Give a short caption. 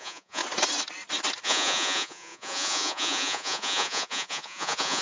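Small electric drive motors and gearboxes of Diecast Masters 1/24 scale RC construction models (bulldozer and articulated dump truck) whirring in short stop-start bursts as they are driven.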